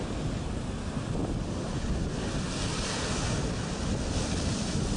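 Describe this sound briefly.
Ocean surf breaking against a lava-rock shoreline, with wind buffeting the microphone in a steady low rumble.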